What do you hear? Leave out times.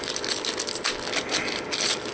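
Foil trading-card pack wrapper crinkling and tearing as a pack is opened by hand, with scattered small clicks and taps from the cards and cardboard being handled.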